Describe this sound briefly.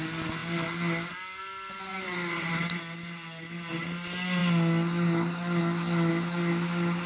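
Stryker oscillating cast saw running with a steady electric whine as it cuts through a forearm cast, its pitch wavering as the blade is pressed into the cast.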